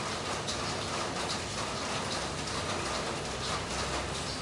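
Steady rain falling: an even hiss with scattered small ticks.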